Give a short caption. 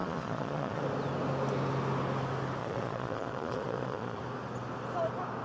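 Motor vehicle noise from nearby traffic: a steady engine hum under tyre rush.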